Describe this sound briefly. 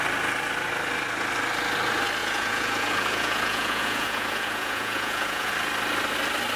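Motorboat engine running steadily at cruising speed, a constant drone with a steady hiss of water and wind over it.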